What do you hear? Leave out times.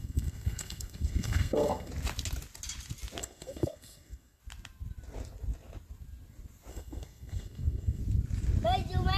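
Scattered steps and small knocks on stony ground, over a low rumble.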